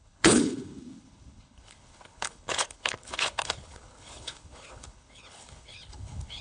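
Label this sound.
rifle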